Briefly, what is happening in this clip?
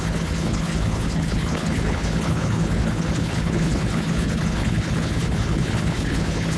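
Bell UH-1 'Huey' helicopter in flight, heard from on board: its turbine engine and two-blade main rotor make a loud, steady drone with a strong low hum.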